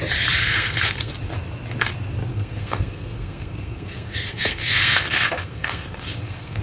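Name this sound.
paper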